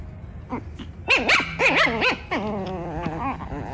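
Seven-week-old Pomeranian puppies play-fighting: about five short, high yips in quick succession after about a second, then one long, wavering puppy growl.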